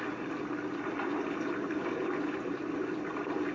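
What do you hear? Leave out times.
Lake water sloshing and splashing steadily around a swimming German Shepherd, with small splashes now and then.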